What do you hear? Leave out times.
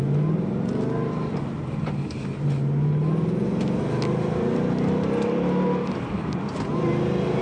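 Supercharged 2019 Ford Mustang GT's 5.0-litre V8, heard from inside the cabin, accelerating through the gears from first to fourth: the engine note climbs in pitch and drops back at each upshift.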